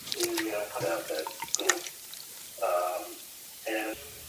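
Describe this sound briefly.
A person's voice, indistinct, with a few sharp clicks among it.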